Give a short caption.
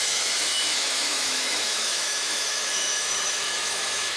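Festool TS55 plunge track saw running steadily as it is pushed through a cut along its guide rail, together with the steady noise of the dust extractor on its hose.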